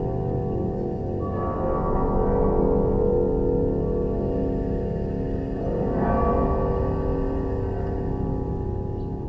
Soundscapes > Other
Text-AeoBert-Pad-06
A homemade elecric aeolian harp set up during a storm in Midlothian Scotland. These are some of the highlights from a 12 hour recording the reflect the violence and strength of the storm we had. The harp was set up on the roof of a shed and bore the brunt of the storm.
strings, dischordant, wind, storm